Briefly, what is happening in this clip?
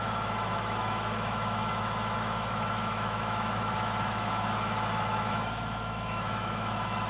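Kubota L3901 compact tractor's three-cylinder diesel engine running steadily as the tractor climbs a snowy slope.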